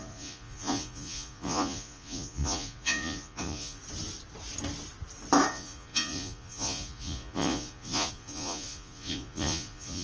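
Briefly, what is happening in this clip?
A ladle scraping and knocking against a metal kadai as broken vermicelli is stirred and roasted in ghee.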